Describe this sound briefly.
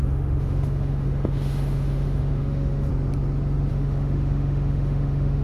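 Enviro200 single-deck bus's diesel engine idling steadily, heard from inside the passenger saloon.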